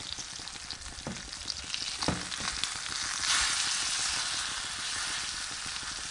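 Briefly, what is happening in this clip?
Spice-crusted sea bass steaks sizzling in oil in an enamelled cast-iron skillet, with a few taps of a slotted spatula against the fish and pan.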